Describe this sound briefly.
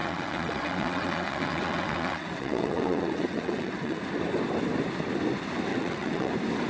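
Crawler rice combine harvester running under load as it cuts standing rice: a steady, loud engine and machinery noise.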